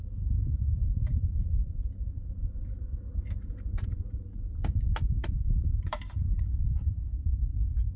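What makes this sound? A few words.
clinking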